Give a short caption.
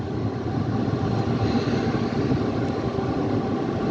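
Intercity passenger train pulling out of a station, heard from a carriage window: a steady rumble of wheels on rails, with a whine that slowly rises in pitch as the train gathers speed.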